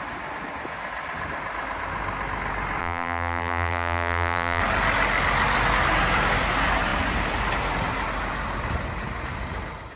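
Mercedes-Benz Axor 3240 truck's diesel engine, just fitted with new cylinders and pistons, pulling the truck past at low speed. It grows louder as the truck comes close, is loudest a little past halfway, then eases as it pulls away.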